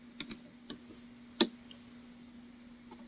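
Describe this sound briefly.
A handful of faint, irregular clicks of a metal loom hook against the clear plastic pins of a Rainbow Loom and its rubber bands as the bands are hooked and lifted.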